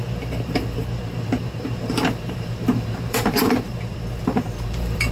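Light clicks and knocks of electric-fan parts, the gearbox and motor housing, being handled and set down on a workbench, with a cluster of louder knocks a little past halfway, over a faint steady low hum.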